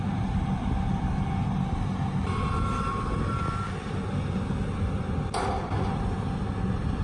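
Diesel engine of a John Deere 200C LC excavator running steadily under load while it lifts a corrugated steel culvert shelter. Two short high beeps sound about two and a half seconds in, and a single sharp knock about five and a half seconds in.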